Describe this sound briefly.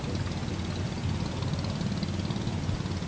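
A steady low rumble.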